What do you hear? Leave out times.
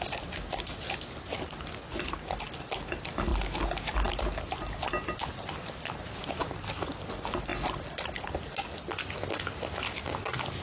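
A dog eating from a plate close to a microphone, chewing and crunching beef kibble with pieces of bell pepper and sweet potato.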